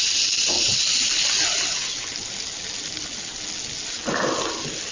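Pepper-crusted steaks sizzling in clarified butter in a hot pan, a steady hiss that fades about two seconds in and carries on more quietly.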